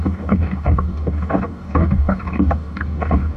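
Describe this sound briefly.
Small waves lapping and slapping against the hull of a small boat, picked up through a camera sitting on the bow deck: an uneven run of knocks and splashes over a low rumble.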